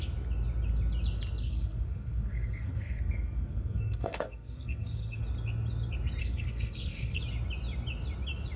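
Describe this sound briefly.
Small birds chirping and twittering continuously over a steady low rumble.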